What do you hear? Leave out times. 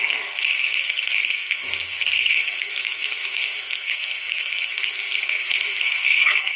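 Onions, whole spices and slit green chillies sizzling steadily in mustard oil in a steel kadai, with frequent small crackling pops.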